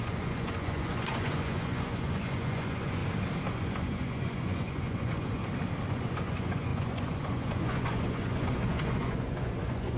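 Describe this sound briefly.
HO-scale model diesel locomotive running on the layout, giving a steady engine-like hum with a few pitched tones.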